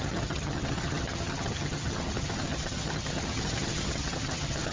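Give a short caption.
Steady rain on a tent's fabric, with wind, heard as an even hiss.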